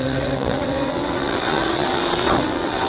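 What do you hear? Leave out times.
Racing car engine at full effort, heard from inside the open cockpit during a hillclimb run.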